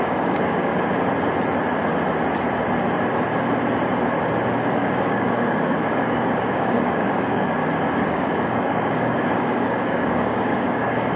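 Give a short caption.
Steady background noise of a railway station hall: an even, continuous rumble with a faint hum, typical of trains and crowd in a large echoing station.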